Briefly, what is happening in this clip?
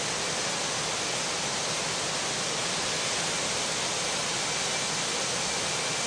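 Steady hiss of a robotic car paint booth, with spray atomizers and booth air flow, as clearcoat is sprayed onto a car body. Faint thin whines run over the hiss.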